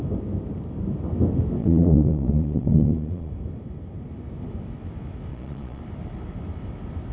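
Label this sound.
thunder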